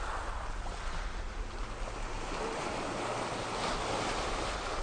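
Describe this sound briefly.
Small waves breaking and washing up over a black pebble beach, with wind buffeting the microphone.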